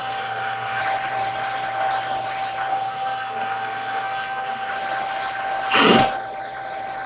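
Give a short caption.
A faint steady hiss with a thin, steady whine under it.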